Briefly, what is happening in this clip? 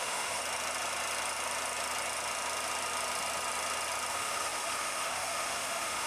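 Steady mechanical whirring and hiss of a 16mm film projector running, with no sound from the silent film itself.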